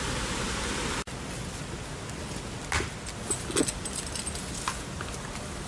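Young goats butting heads: one sharp knock about three seconds in, then a lighter knock and a few small ticks. A steady rushing noise cuts off suddenly about a second in.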